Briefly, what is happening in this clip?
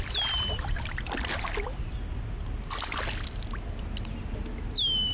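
A hooked bass splashing at the surface beside a kayak in several bursts.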